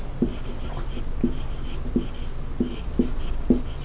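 Dry-erase marker writing on a whiteboard: a string of short strokes, a little under two a second, as the letters of a word are drawn.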